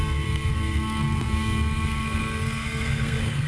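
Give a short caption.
Onboard sound of a Mazda Miata race car's four-cylinder engine running hard at high revs.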